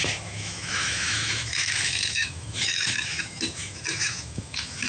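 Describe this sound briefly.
Persian cats eating canned sardine cat food from a stainless steel bowl: faint, irregular chewing and licking clicks, with a few sharper clicks against the bowl.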